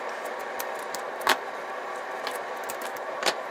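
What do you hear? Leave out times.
Hook-and-loop strips and sanding discs being handled.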